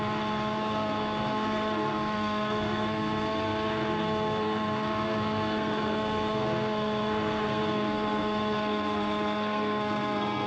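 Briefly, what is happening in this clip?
Big Stick 60 RC airplane's engine and propeller running at a steady throttle, a constant drone that holds the same pitch and level throughout, heard close up from the onboard microphone.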